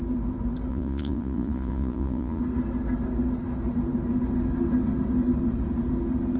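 Freight train cars rolling past on the tracks: a steady rumble with a low hum, and two brief high chirps about half a second in.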